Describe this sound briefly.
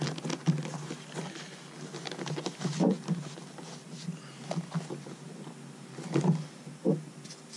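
Hands rubbing conditioner into a leather baseball glove: soft rubbing and handling of the leather.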